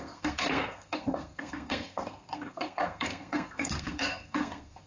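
Wooden spatula stirring freshly added curd through boiled taro pieces and masala in a nonstick kadhai: repeated wet scraping strokes and light knocks against the pan, about two or three a second.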